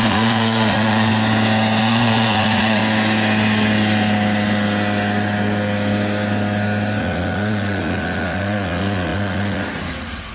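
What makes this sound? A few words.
leaf blower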